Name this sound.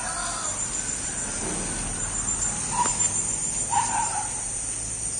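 rooster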